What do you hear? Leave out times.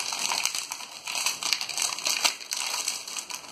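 Plastic wrapper of a packet of lemon biscuits crinkling and crackling as it is torn open and handled by hand, a dense, irregular run of small crackles.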